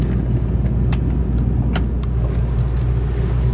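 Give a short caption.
Inside the cabin of a Seibu 001 series Laview electric train.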